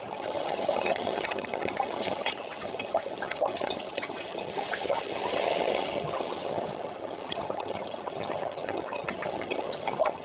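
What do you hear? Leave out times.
Small waves lapping and trickling against the blind, with many light irregular splashes and drips.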